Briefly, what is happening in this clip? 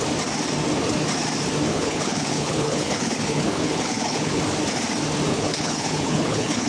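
Curioni 2800NT inline machine running at production speed, its servo-driven sewing section cycling in a fast, even rhythm over a continuous loud mechanical clatter.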